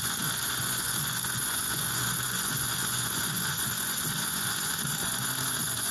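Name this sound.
dental drill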